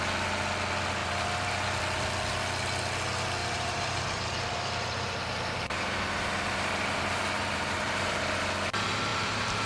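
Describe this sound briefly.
Large farm tractor engine running steadily while it tows a hose-reel slurry injector across a field.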